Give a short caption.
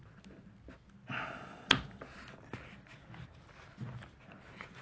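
Handling sounds of a Makita HR2400 rotary hammer's SDS chuck being reassembled by hand: its rubber dust cover is worked back onto the chuck, giving irregular clicks and taps with a few short bursts of rubbing and scraping.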